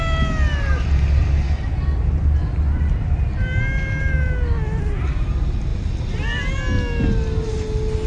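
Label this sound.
cat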